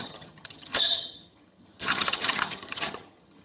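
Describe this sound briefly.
Cordless drill boring through a rubber mudflap.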